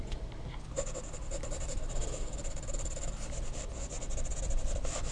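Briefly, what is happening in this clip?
Graphite pencil scratching across drawing paper as it sketches and shades.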